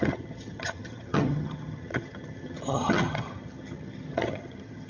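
Hard plastic air cleaner box knocking and clattering as it is wiggled and pulled loose from its mounts: a few sharp knocks about a second apart, the loudest about three seconds in.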